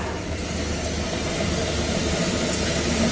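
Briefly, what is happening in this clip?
Hollymatic 180-A mixer grinder running in mix mode: its electric motor drives the mixing paddles in the stainless steel hopper with a steady hum, the grinding head not yet engaged by the clutch.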